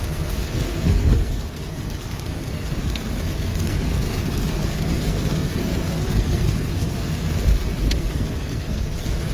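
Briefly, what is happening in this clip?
Heavy rain beating on a car's roof and windshield, heard from inside the moving car over a deep, steady rumble.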